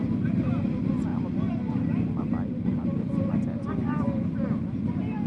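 Several sport motorcycles idling together in a steady, dense rumble, with people talking over it.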